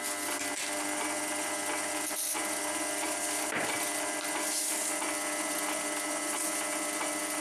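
Manual hobby metal lathe running with its spindle turning: a steady motor and gear hum made of several even tones. A few sharp clicks come through it, one about a second in and a louder one about midway.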